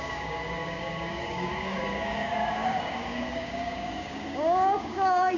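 Electric commuter train in an underground station, its motor whine holding several steady tones that slowly fall in pitch. Near the end a voice calls out over it.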